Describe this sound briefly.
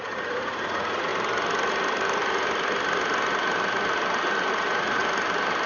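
A few light taps of a hand on a cardboard box.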